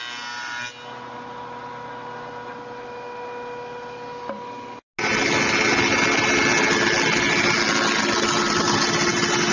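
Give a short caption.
MB9020A wood moulder/planer running, its cutters machining boards fed through by rubber feed rollers: a steady whine over the noise of wood being cut.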